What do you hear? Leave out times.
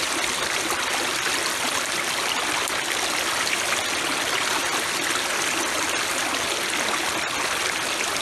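A shallow rocky mountain stream running steadily over stones.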